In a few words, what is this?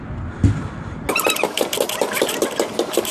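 ratchet wrench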